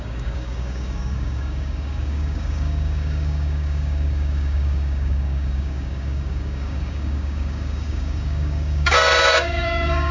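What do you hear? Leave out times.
A bus engine runs steadily with a low drone.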